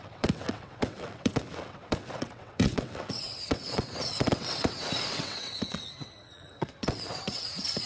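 Fireworks display: a rapid string of sharp bangs from bursting shells, several a second. About three seconds in, a high whistle starts and falls slowly in pitch, and it comes again near the end.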